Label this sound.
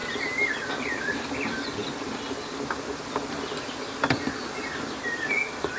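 bird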